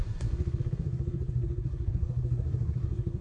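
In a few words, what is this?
motorcycle engine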